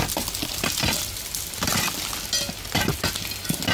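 A run of sharp, irregular knocks and clinks of hard rock being struck and broken up, about two or three hits a second.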